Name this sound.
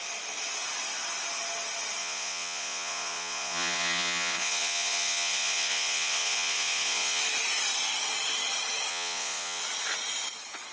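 compressed air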